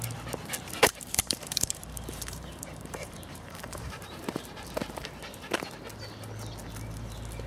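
Poodle panting, with a cluster of sharp clicks and knocks about a second in, the loudest of them right at the start of the cluster.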